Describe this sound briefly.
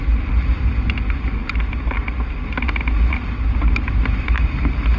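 Wind buffeting the microphone of a camera mounted on a hang glider in flight: a steady, heavy low rumble with scattered sharp ticks.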